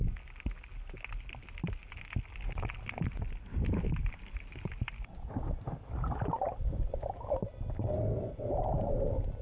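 Underwater sound picked up by a diver's point-of-view camera swimming over a reef: dull low thumps and scattered sharp clicks, changing a little past halfway to an irregular mid-pitched rumbling.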